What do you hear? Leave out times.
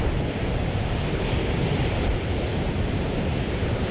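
Storm wind blowing hard across the microphone: a loud rushing noise, heaviest in the low end, that swells and eases with the gusts, over the wash of a rough sea.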